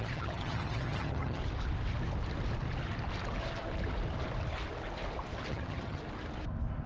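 Wind buffeting the camera microphone over the rush of water along the hull of a fishing kayak moving across choppy open water: a loud, steady noise that changes abruptly near the end.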